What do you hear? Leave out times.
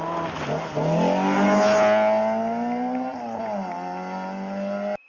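Rally car engines revving hard as the cars corner and pull away, the pitch falling and rising again and again with lifts and gear changes. Several cars are heard one after another in separate cuts.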